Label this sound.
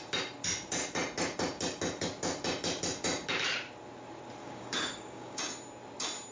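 hammer on anvil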